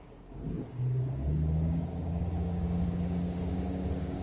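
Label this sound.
outboard motor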